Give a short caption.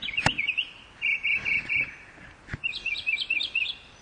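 Northern mockingbird singing: a string of varied phrases, each repeated several times before switching to the next. Rapid note series come first.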